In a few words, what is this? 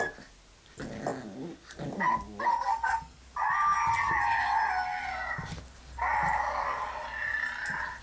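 dog toy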